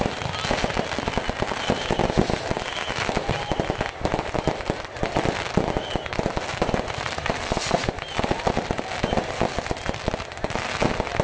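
Fireworks going off in a fast, continuous crackle of many small bangs, with a few louder bursts about seven and a half seconds in and near the end.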